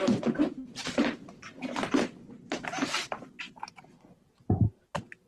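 Close crackling and rustling noise on a computer microphone, then two dull thumps about a second apart, after which the sound stops abruptly.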